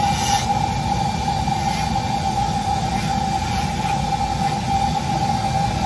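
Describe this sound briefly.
Handheld rotary carving tool with a Kutzall Extreme flame burr running at a steady high whine while grinding a basswood carving blank.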